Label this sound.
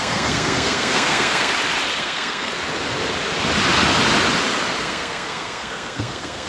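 sea waves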